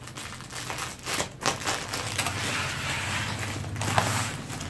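Scissors snipping and cardboard tearing as a heavily taped cardboard parcel is cut open, with irregular crackling and crinkling from the packing tape and the plastic wrapping. There is a sharper crack about three and a half seconds in.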